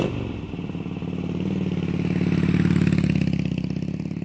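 Motorcycle engine running with a fast, even pulse, growing louder to a peak about three seconds in, then easing off a little.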